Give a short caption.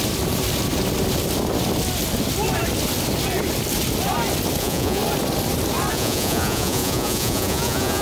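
Heavy wind buffeting on the microphone over a steady low rumble as the camera moves on the water alongside a racing longboat.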